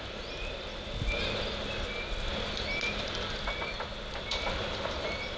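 A small bird chirping in short repeated notes, about two a second, over a low rumble, with a steady low hum coming in about a second in and two sharp clicks in the middle.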